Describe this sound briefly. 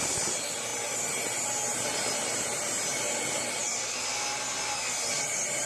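Benchtop table saw ripping a long strip of pressure-treated wood, the blade cutting without a break.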